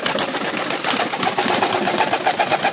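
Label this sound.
pigeon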